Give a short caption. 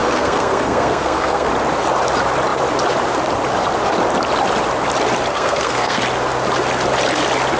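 Shallow stream running fast over rocks through a riffle: a steady rush of water.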